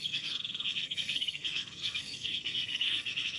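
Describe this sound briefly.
Birds chirping and calling continuously in a dense chorus, with a steady insect drone underneath.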